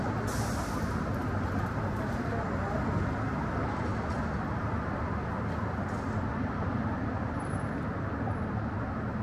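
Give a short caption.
Steady downtown street ambience: traffic running by with a low murmur of voices, easing off slightly over the stretch.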